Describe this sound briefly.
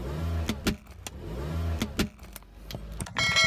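Motorcycle engine running with two rising-and-falling revs, while the tyre rolls over objects with many sharp cracks and pops.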